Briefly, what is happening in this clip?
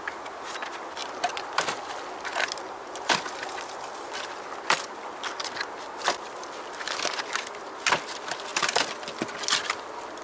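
Hands-on work in a bush camp.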